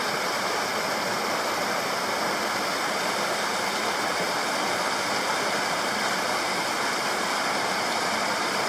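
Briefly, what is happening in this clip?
Small mountain headwater stream rushing and splashing over boulders and little cascades, a steady rush of water.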